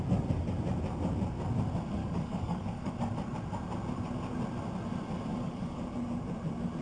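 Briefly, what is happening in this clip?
Steam locomotive pulling away with a train of passenger coaches.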